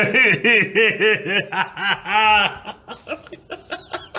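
A man laughing hard: a quick run of rapid 'ha-ha' bursts, then a longer drawn-out laugh note about two seconds in, tailing off into breathy snickers.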